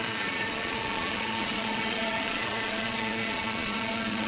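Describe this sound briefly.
Hydraulic baler's power unit, the electric motor and hydraulic pump, running with a steady hum.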